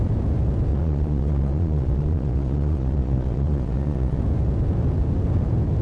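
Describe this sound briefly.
Steady, deep rumbling drone with no beat or distinct tones, holding an even level throughout.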